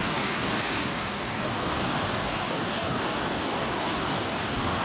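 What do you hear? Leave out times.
Steady, loud rushing of fast-flowing water, an unbroken roar with no distinct splashes.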